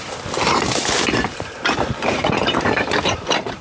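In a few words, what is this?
footsteps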